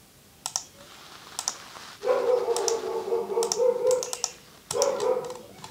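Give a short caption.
Computer mouse clicks and keyboard key presses, scattered and irregular.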